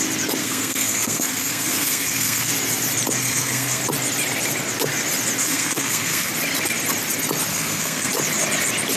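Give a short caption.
A long metal digging bar stabbing into hard, dry soil, heard as scattered faint knocks and clicks.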